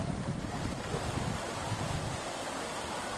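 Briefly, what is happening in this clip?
Wind buffeting the microphone in an uneven low rumble, over the steady rush of river water.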